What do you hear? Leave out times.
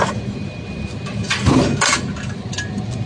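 Scattered clicks and taps of hands working on a car navigation head unit's metal chassis and plastic frame while seating flat ribbon cables into the board's connectors, over a steady low hum.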